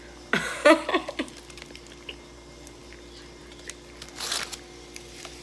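Eating at close range. A short voiced sound comes about half a second in, then chewing, and later a brief crackle of the aluminium-foil wrap around a pita sandwich as it is gripped and bitten. A faint steady hum runs underneath.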